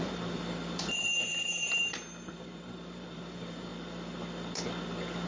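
Seiko QHK025S quartz alarm clock's bell alarm ringing, a steady bell ring lasting about a second that stops abruptly with a click. A couple of faint clicks come before and after it.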